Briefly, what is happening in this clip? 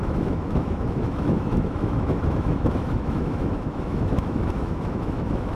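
Wind rush on a helmet-mounted camera microphone, with motorcycle engine and road noise, while riding at speed.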